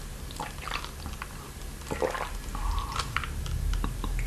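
Soft mouth sounds of a man drinking iced tea from a plastic cup: sips and swallows with small wet clicks.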